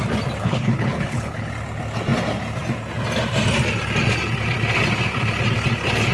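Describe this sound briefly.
Mahindra 475 DI tractor's four-cylinder diesel engine running steadily under load while its Shaktiman rotavator churns the ground.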